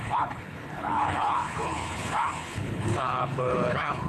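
A man's voice sounding out a word one syllable at a time, in short separate drawn-out calls, over a low steady rumble.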